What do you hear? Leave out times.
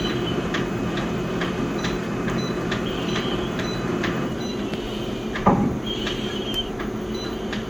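Low steady hum of an office copier idling, with faint regular ticking throughout.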